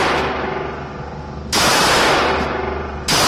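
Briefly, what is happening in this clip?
Five pistol shots fired at an uneven pace.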